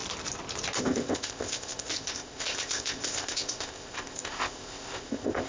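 A bag being crumpled and handled: a quick, irregular crackling and rustling with a few soft knocks.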